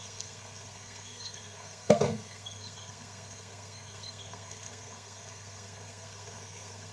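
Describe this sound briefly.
Hot oil sizzling steadily in a steel pot of frying potato fries.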